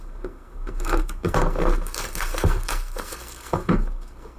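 Hands opening a white cardboard trading card box: rustling and crinkling of cardboard and wrapping, with light knocks and scrapes as the box is handled, the sharpest knock about three and a half seconds in.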